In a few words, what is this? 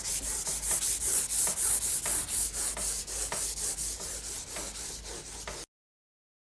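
charcoal on paper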